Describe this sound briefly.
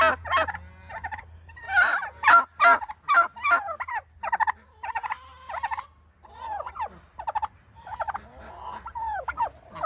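Domestic turkey toms gobbling, one rapid rattling gobble after another.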